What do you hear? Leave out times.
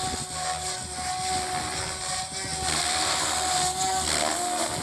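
SAB Goblin 570 electric RC helicopter in 3D flight: a steady motor and gear whine over rotor blade noise.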